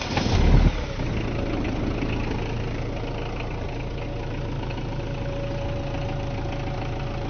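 Mitsubishi 4M40 four-cylinder diesel engine cranked by its starter and catching after about a second and a half, then settling into a steady idle. This is its first start after a full overhaul.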